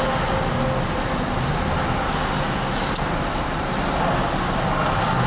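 Steady hum of an idling car heard from inside its cabin, with one small click about two and a half seconds in.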